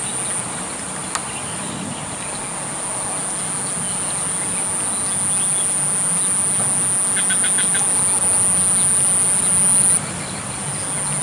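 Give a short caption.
Insect buzzing.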